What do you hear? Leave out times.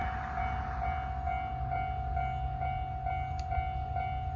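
Wind noise on the microphone with a steady high-pitched tone held throughout.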